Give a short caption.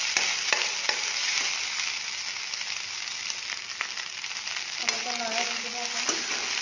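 Rice being stir-fried with egg in a metal kadai: a steady sizzle, with the metal spatula scraping and clacking against the pan over and over.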